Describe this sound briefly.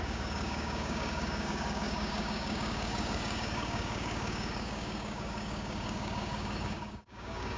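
Massey Ferguson tractor's diesel engine idling steadily.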